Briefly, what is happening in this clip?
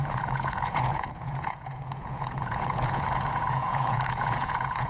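Small off-road motorbike engine running steadily at a near-constant pitch while riding a rough dirt trail, easing off briefly a few times.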